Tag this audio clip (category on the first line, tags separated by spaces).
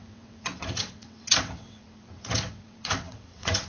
Sound effects > Objects / House appliances
close door lock